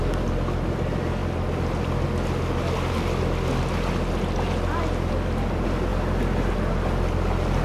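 Canal tour boat's motor running steadily with a low even hum, and water washing along the hull as the boat moves.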